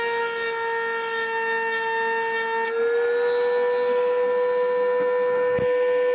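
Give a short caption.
Table-mounted wood router switched on, its motor spinning up with a quickly rising whine that settles into a steady high whine.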